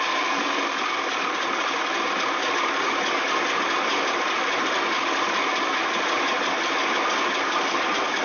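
1979 Evinrude 55 hp two-cylinder two-stroke outboard running steadily in a water test tank, a loud, even engine noise.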